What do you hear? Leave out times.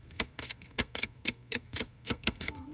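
Fingers tapping, scratching and rubbing on a homemade paper fidget board: fast runs of light clicks and taps, like typing, in several stretches with short breaks between them.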